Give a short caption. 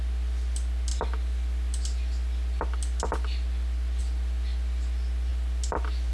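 Computer mouse button clicking.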